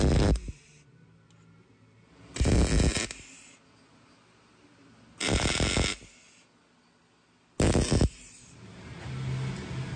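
MIG welder laying four short tack welds, each a crackling sizzle of under a second, about two to three seconds apart, fixing a steel engine-mount bracket in place.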